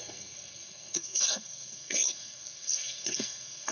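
Steel spatula scraping and stirring fried potatoes through spice paste in a metal karai, a short scrape every half second to a second, some in quick pairs, with a knock at the start. A faint sizzle of the frying paste runs beneath.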